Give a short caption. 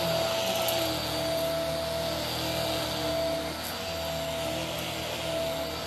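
Hart upright vacuum cleaner running steadily with a constant motor whine, pushed back and forth over a rug pile carpet, its loudness swelling and easing gently with the strokes.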